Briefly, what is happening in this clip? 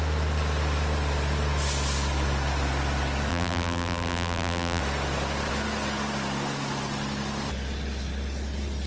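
Loaded Western Star tri-drive logging truck's diesel engine pulling hard on a gravel forestry road, growing louder as it comes close and passes.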